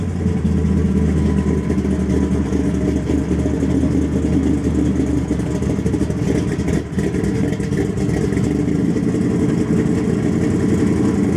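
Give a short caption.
The custom 1972 Chevy pickup's V8 idling steadily.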